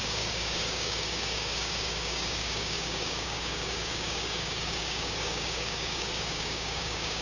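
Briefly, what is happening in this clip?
Mini combine harvester running steadily as it cuts wheat: a steady engine hum under a loud, even rushing noise from the machine.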